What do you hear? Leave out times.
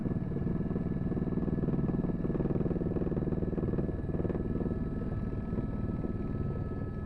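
Helicopter engine and rotor noise heard from inside the cabin as it comes in low to land.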